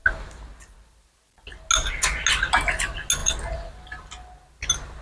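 Chopsticks clicking against porcelain rice bowls during a meal: a quick run of light clinks and taps for about a second and a half, with a few fainter ones near the end.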